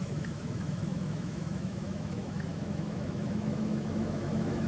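A motor engine running steadily off-screen, a low droning hum that grows a little louder near the end.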